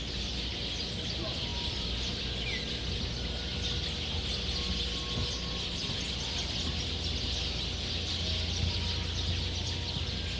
金崙村, Taimali Township - Birdsong
Birdsong, In the street, Small village, Traffic Sound
Zoom H2n MS +XY